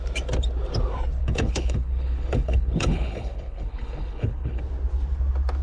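Irregular plastic clicks and knocks of a car radio and dash trim being pushed and fitted back into the dashboard, over a steady low rumble.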